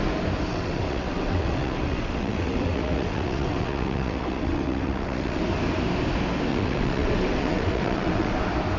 berlin, werbellinstraße: kartbahn - the city, the country & me: indoor kart circuit
two young girls taking a few laps and having fun
the city, the country & me: august 22, 2010